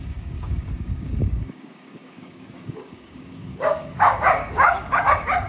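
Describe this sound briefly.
A dog barking.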